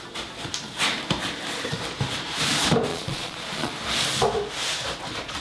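Packaging being handled: a dense foam tray of parts scraping and rustling against a cardboard box as it is pulled out, with scattered light knocks.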